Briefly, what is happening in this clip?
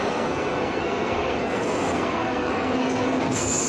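81-71 metro car running on the track, heard from inside the car.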